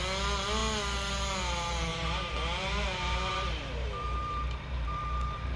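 Chainsaw cutting through a section high in a tree, its engine note dipping and rising several times under load for about four seconds before easing off. A truck's reversing beeper sounds in even beeps behind it, clearest from about four seconds in.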